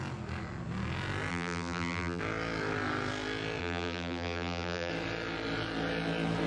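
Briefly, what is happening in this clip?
UTV engines revving.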